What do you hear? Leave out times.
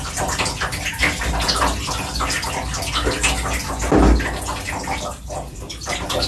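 Water running and splashing in a kitchen sink as dishes and a metal bowl are washed by hand.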